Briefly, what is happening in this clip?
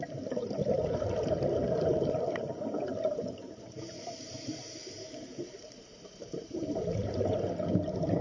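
Scuba diver breathing through a regulator underwater: a short hiss of each inhalation.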